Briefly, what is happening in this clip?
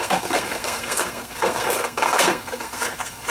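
Airsoft magazines being handled and turned over in the hands: a few light clicks and clacks.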